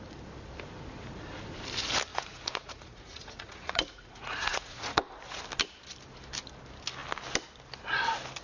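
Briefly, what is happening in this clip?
Firewood being chopped with a blade.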